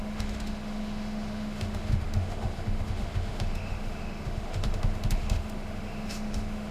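Typing on a computer keyboard: irregular key clicks over a steady low hum.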